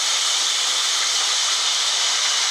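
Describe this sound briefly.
Large vertical band saw cutting lengthwise through a thick log as it is pushed through the blade: a steady, unbroken high hiss.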